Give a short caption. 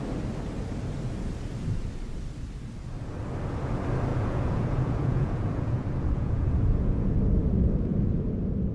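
Rushing surf and wind in a steady noisy wash that swells and fades.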